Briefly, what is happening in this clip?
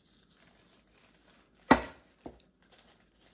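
Squeeze-handle flour sifter dusting powdered sweetener: soft, uneven scratchy rasping of the sifter's wire blades against the mesh, in stretches, with a little rustle of a plastic bag.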